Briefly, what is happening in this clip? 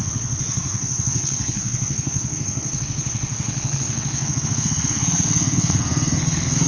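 A steady motor drone, like an idling engine, runs without change under a constant high hiss.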